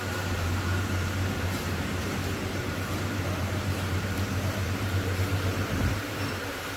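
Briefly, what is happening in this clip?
Steady low mechanical hum with a faint high whine above it.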